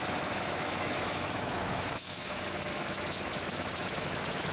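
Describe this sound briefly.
Loram rail grinder train grinding the rail as it passes: a loud, steady, harsh grinding noise from the rotating grinding stones on the railhead, mixed with the hum of its diesel engines.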